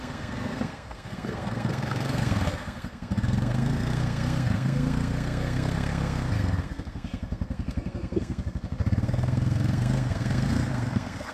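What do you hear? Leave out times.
ATV engine revving unevenly as the quad churns through swamp water and mud, easing off briefly a couple of times.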